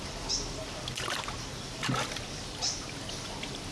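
A few short splashes of water as fish are scooped by hand from a plastic tub and let go into a cement fish tank, the loudest about two seconds in, over a steady trickle of water.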